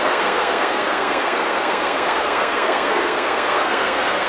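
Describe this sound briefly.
Ocean surf breaking and washing in.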